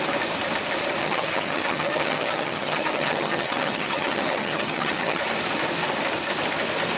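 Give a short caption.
Heavy rain falling, a steady dense hiss that does not let up.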